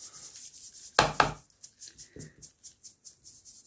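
A fine wire-mesh kitchen sieve of Demerara sugar shaken over a stainless steel bowl: quick, even rasping strokes of about six a second as the grains scrape through the mesh, sieved to break up any lumps. Two sharp knocks come close together a little over a second in.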